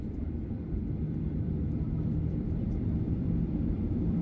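Boeing 737-800 airliner's CFM56 jet engines running, a dense low rumble. A steady hum comes in about a second in and climbs slightly in pitch and loudness toward the end.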